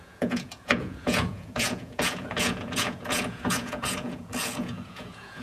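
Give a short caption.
Hand socket ratchet wrench clicking in quick runs as bolts are backed out, with short pauses between the runs.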